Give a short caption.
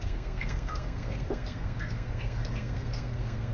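Puppies eating rice from a plastic basin: faint, irregular wet clicks of chewing and lapping, over a low steady hum.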